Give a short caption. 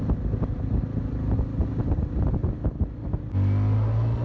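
Motorcycle engine running steadily while riding along a road.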